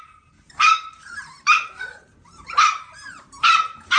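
A puppy barking: five short, high-pitched barks, about one a second.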